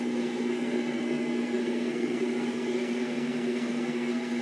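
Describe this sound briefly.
A steady, unchanging low hum with a couple of fixed tones.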